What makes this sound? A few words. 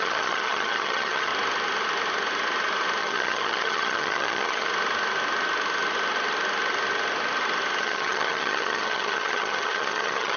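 machine noise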